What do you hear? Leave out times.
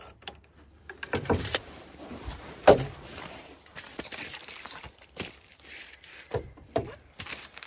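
Timber-framing work sounds.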